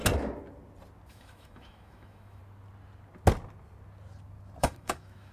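A heavy pull-out tray rolling shut on its slides into a motorhome's basement storage compartment with a clunk, then a sharp latch click as a compartment door is shut about three seconds in, and two quick latch clicks near the end as the next compartment door is opened.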